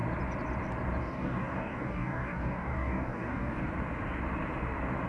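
Jet engine noise of a Boeing 787-10 airliner climbing out after takeoff, its Rolls-Royce Trent 1000 engines at climb power: a steady, even rumble.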